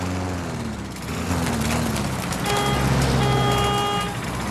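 Mini truck engine running along the road, its pitch rising and falling a little. Near the middle, the horn honks twice: a short toot, then a longer blast.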